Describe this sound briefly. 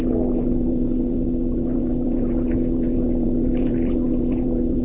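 A steady low hum made of several fixed tones, over a constant noisy floor, with only faint scattered short sounds above it.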